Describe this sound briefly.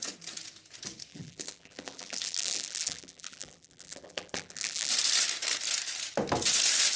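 Clear plastic shrink-wrap being peeled off a cardboard box and crumpled in the hands, crinkling in irregular spells.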